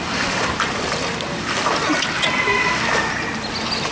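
Steady outdoor background noise with a few small sharp clicks and wet splats scattered through it. A high, wavering tone comes in near the end.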